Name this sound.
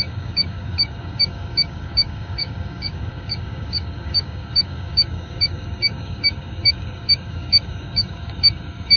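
leak detector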